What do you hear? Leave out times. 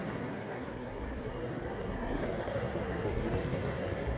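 Sea waves breaking and washing over a rocky shoreline, the surf swelling and falling back in an unbroken rush.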